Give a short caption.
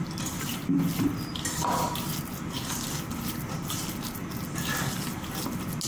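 A hand squelching and squeezing a wet spice paste in a stainless-steel bowl, with a few sharp clinks against the bowl.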